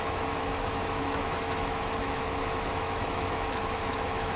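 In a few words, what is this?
electrical hum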